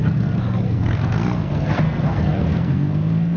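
Demolition derby car engines running at idle, a steady low drone that lifts slightly in pitch near the end, with faint voices over it.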